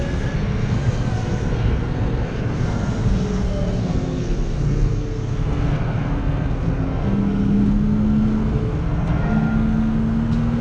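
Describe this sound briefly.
BMW 323ti's straight-six engine heard from inside the cabin on a track lap.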